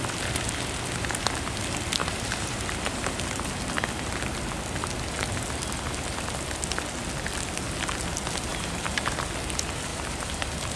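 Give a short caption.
Steady rain falling.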